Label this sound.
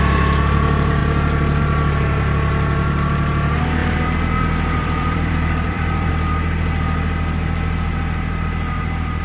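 tractor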